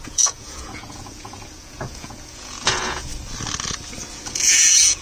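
Hands handling a removed, fuel-filled old fuel filter: a couple of sharp clicks at the start, faint scraping, and a short rushing hiss about five seconds in.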